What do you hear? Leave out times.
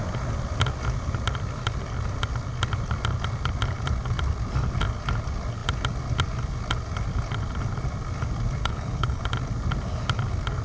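Wind noise and road rattle on a handlebar-mounted camera of a road bike in motion, with frequent small clicks. Cars pass on the road.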